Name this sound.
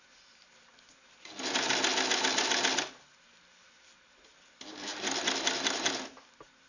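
overlocker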